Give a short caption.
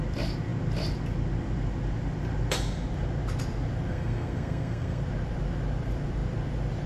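A steady low hum with a few light clicks and taps.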